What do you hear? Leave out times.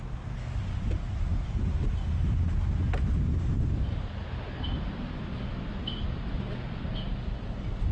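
Wind buffeting the microphone.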